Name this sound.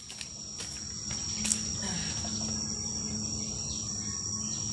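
insects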